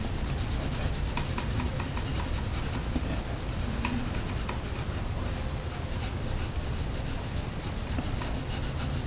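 Graphite pencil shading on drawing paper: a faint, soft scratching with scattered light ticks, over a low steady hum.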